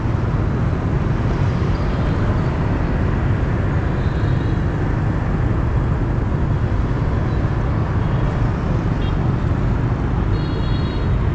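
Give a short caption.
Steady road traffic noise from motorbikes and cars with a low rumble.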